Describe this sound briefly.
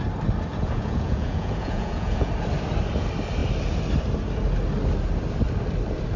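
Vehicle driving along an unpaved dirt road, heard from inside: a steady low rumble of tyres and engine, wind buffeting the microphone, and frequent knocks and rattles from bumps in the road.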